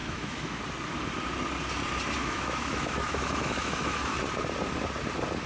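Steady engine and road noise from a vehicle moving through street traffic: a low rumble that grows slightly louder, with a faint steady whine.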